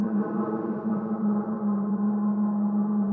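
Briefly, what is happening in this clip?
A gong recording played in reverse: a sustained, shimmering wash of many overtones over a strong low hum, with no audible strikes.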